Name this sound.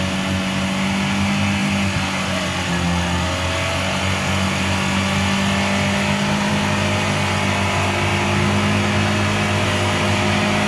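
car engine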